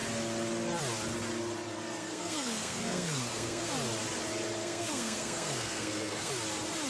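Motorcycle engine revving again and again, its pitch holding and then falling away after each rev, with several revs overlapping.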